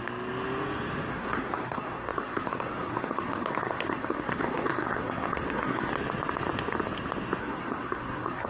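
Raindrops tapping irregularly on the camera as a quick, uneven patter that is densest in the middle, over faint rain hiss and the faint hum of the Yamaha Thundercat motorcycle's engine.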